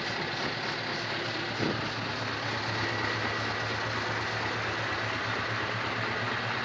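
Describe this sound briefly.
Scania R580's V8 diesel engine idling steadily.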